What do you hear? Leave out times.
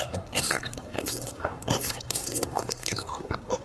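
Close-miked chewing and wet mouth sounds of rice and fish curry, eaten by hand, with soft squelching of fingers mixing rice into the curry.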